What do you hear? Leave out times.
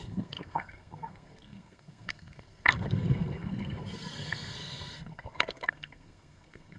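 A scuba diver breathing through a regulator underwater.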